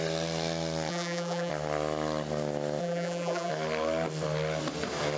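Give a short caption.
250cc speedway solo bike engine racing round the dirt oval, its note rising and falling again and again as it is opened up on the straights and eased into the bends, over a steady low drone.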